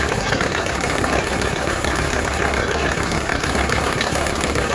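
Mercedes OM617 five-cylinder turbo diesel running with a steady diesel clatter, while an injector line nut is worked with a wrench, the usual way of bleeding air from the injection lines.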